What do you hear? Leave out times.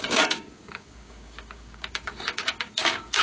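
Small hard plastic objects being handled: scattered clicks and clacks.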